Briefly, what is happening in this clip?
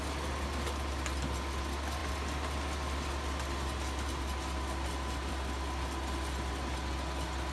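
Miniature park train's locomotive engine running steadily as the train travels, a low drone with a thin high whine over it, heard from aboard a trailing passenger car.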